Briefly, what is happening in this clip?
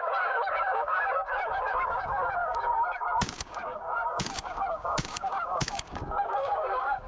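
A flock of geese honking continuously.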